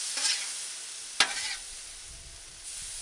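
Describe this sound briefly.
Thin-sliced American Wagyu steak sizzling in its own rendered fat on a Blackstone steel griddle, while a metal spatula scrapes and clacks against the plate again and again, tossing the meat.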